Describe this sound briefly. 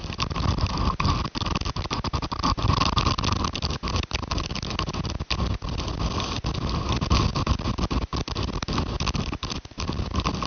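Typhoon wind and rain hitting the microphone: a faint, dense scratchy crackle that rises and falls irregularly.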